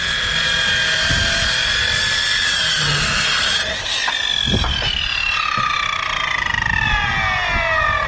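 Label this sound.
circular saw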